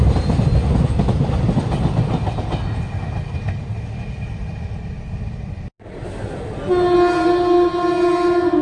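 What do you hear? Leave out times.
Container freight train passing close by: a steady rumble with the wagons' wheels clattering over the rails, fading as the last wagons pull away.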